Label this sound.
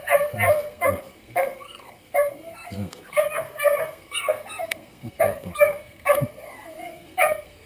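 dog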